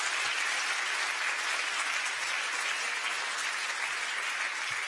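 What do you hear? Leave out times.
A large audience applauding, the clapping starting suddenly and holding steady.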